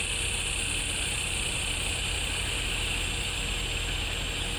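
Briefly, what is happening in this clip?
Steady outdoor background noise.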